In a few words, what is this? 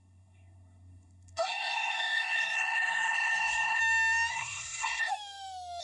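woman squealing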